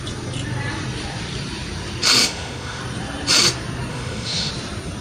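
A cat eating biscuit crumbs off concrete makes two short, loud, hissing bursts a little over a second apart.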